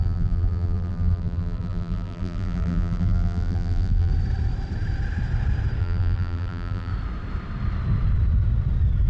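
Skateboard wheels rolling on pavement with wind buffeting the microphone, a steady low rumble, with a fainter whine that slowly rises and falls in pitch and fades near the end.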